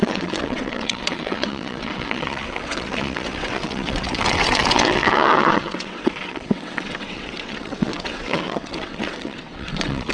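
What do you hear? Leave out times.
Kona Process mountain bike running down a dirt singletrack: tyres rumbling and crunching over the dirt and stones, with the bike clattering over bumps in many short knocks.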